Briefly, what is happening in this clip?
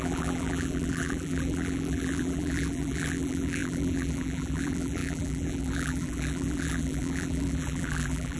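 Honda TRX450 quad's engine running loudly at a mostly steady pitch, held on the throttle, with light crackling ticks over it.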